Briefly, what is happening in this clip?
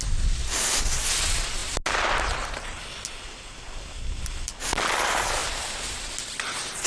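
Weco Color Cracker firecrackers going off one by one.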